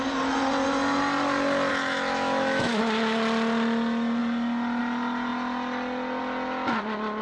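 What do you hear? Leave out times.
The 3.5-litre twin-turbo V6 of a Toyota GR DKR Hilux rally-raid truck running loud at high, steady revs as it drives by. The engine note steps abruptly in pitch several times.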